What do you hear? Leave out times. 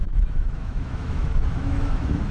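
Steady low rumble of outdoor street ambience: wind buffeting the microphone mixed with traffic noise.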